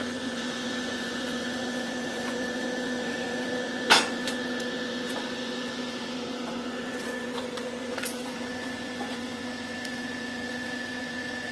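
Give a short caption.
A steady hum with a single click.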